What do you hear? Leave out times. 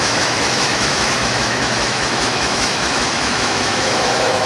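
Freight train of double-stack container well cars rolling past close by: a steady rumble of wheels on rail with some clickety-clack.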